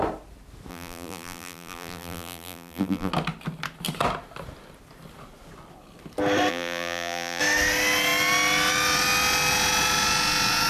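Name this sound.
food processor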